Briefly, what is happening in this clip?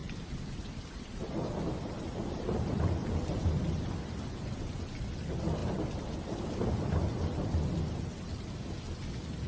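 Steady rain falling, with rolling thunder.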